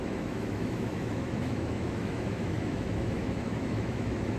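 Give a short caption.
Steady low outdoor background rumble, even throughout, with no distinct events.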